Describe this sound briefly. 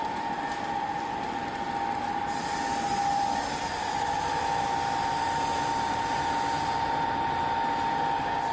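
A 48-inch bag-lift centrifuge's electric drive running: a steady high-pitched whine over a mechanical hum.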